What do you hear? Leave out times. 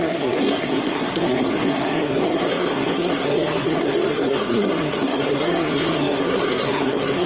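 Eggs rattling against the bottom of a stainless steel pot and against each other in boiling water, a steady, continuous clatter over the bubbling.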